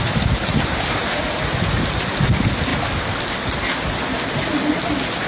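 Steady rain falling onto wet ground, an even hiss, with a few dull low thumps, the sharpest about two and a half seconds in.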